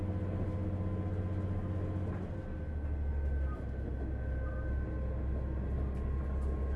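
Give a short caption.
KiHa 110 diesel railcar running uphill on a steep mountain grade, its diesel engine working hard under a steady hum with wheel-on-rail noise.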